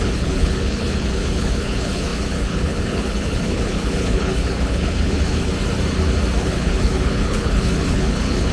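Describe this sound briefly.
Steady low rumble of distant city traffic.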